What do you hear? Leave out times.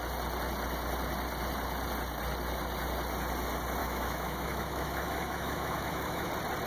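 Cold start of an Oliver 880 tractor's naturally aspirated Waukesha straight-six diesel through a straight-pipe exhaust.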